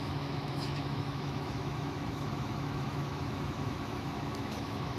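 Steady mechanical hum with a hiss, and a few faint soft scrapes of a spatula stirring noodles in a nonstick pan.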